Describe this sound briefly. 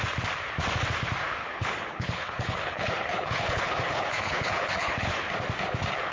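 Sustained automatic gunfire, several weapons firing in rapid, overlapping bursts.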